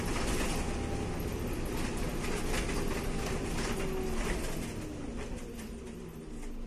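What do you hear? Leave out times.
Interior of a Scania OmniCity city bus: drivetrain and road rumble with rattling fittings while driving, the engine note falling as the bus slows to a stop.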